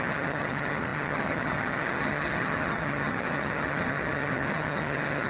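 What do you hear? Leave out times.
Kawasaki R160B subway car running at speed, heard from inside the car: a steady rumble and hiss of wheels on the rails.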